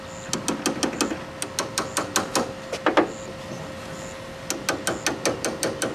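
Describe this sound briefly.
A ratchet wrench clicking in several short runs of rapid, even clicks, the later runs longer, as it is worked on the riding mower's wiring. A steady faint hum sits underneath.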